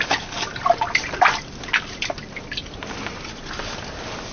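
Water splashing and dripping as a small northern pike is pulled by hand up out of an ice-fishing hole: a scatter of short wet splashes and clicks over the first couple of seconds, then only faint drips.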